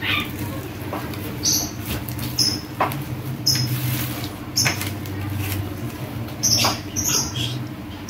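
Hand work on a wire-and-disc fruit picker: the wire and strips being bent and tied onto a round black plastic disc, giving scattered short clicks, scrapes and squeaks over a low steady hum.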